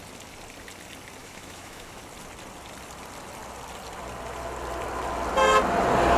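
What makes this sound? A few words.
traffic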